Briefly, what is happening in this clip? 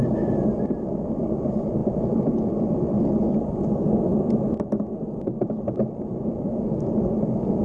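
Wind rumble and road noise on a handlebar-mounted camera on a moving bicycle: a steady, loud, low roar.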